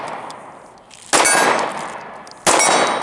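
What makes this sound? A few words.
pistol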